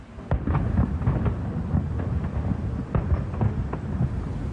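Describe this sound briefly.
Fireworks going off: an irregular string of sharp bangs and crackles.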